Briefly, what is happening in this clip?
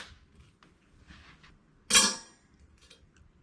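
Knocks and clicks of a clamp being fitted to a metal pole.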